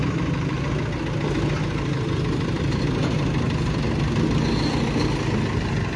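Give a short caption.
JCB 3DX backhoe loader's diesel engine running steadily as the machine drives down into an excavated basement.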